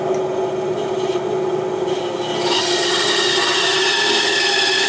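Bandsaw running with a steady hum; a little over halfway through, the blade starts cutting into a wooden blank and a rasping cutting noise rises over the hum, the whole sound growing louder.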